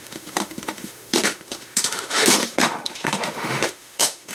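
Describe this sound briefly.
Tech Deck fingerboard clacking and rolling on a hard surface: many sharp, irregular clicks with short stretches of rolling or sliding noise between them.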